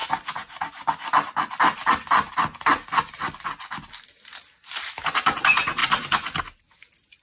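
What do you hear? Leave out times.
Scratch-art coating being scraped off a card page with a small handheld tool, in rapid back-and-forth strokes that pause briefly a few times.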